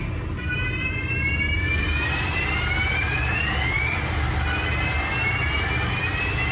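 Steady low machinery rumble with a high whine that keeps gliding upward, dropping back and rising again every second or two.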